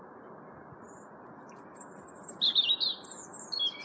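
Blue tits calling: high, thin, quick twittering notes that start faintly about a second in and grow louder through the second half.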